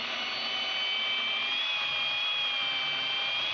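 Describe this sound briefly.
Handheld chainsaw running as it cuts through a log, its motor whine dipping in pitch and recovering a few times as the chain bites into the wood.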